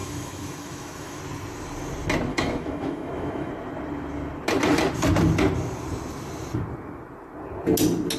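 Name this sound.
printer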